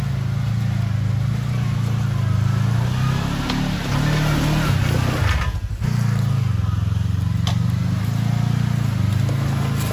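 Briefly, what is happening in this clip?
Kawasaki KRX side-by-side's engine working at low speed over rock, its revs rising and falling with throttle blips as the machine crawls and climbs.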